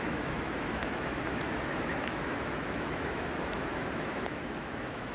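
Steady rushing of fast-flowing water from a swollen monsoon stream.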